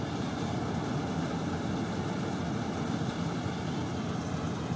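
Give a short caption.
Darshan 9000 combine harvester running steadily while harvesting: its diesel engine and threshing machinery working under load as it drives through the crop.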